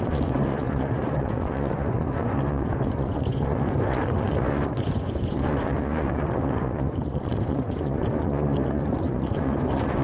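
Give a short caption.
Mountain bike riding over a dirt trail: a continuous rumble and rattle of tyres and frame over the rough ground, with wind buffeting the microphone.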